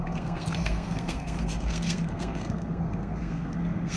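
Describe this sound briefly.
Clear plastic binder pocket and laminated card being handled.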